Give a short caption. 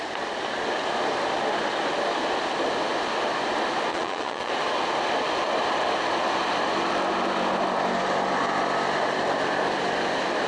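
Loud, steady roar of steam venting at a geothermal plant, swelling louder over the stretch, with a low steady hum underneath.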